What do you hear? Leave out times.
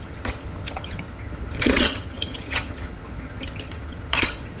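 Close-up eating sounds: chewing and crunching of food, with a metal spoon and chopsticks clicking against stainless-steel bowls in scattered sharp clicks.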